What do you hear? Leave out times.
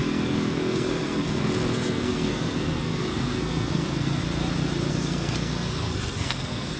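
A motor engine running steadily.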